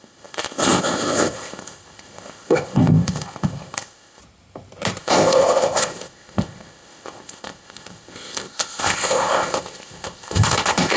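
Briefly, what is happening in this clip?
Folding knife slicing through packing tape on a cardboard box in a series of short rips.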